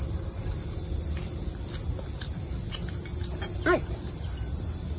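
A steady high insect whine with a low rumble under it and faint ticks, as of quail eggshells being cracked and peeled. About four seconds in comes one short squeaky call that rises and falls in pitch.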